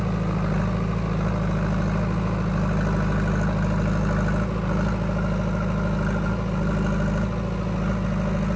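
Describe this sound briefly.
JCB 3DX Eco backhoe loader's diesel engine running steadily with a deep drone, working as the machine, stuck badly in mud, shoves itself free with its arms and loader bucket.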